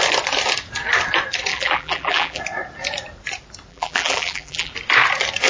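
Clear plastic bags crinkling and rustling in quick, irregular bursts of sharp crackles as they are cut and torn open.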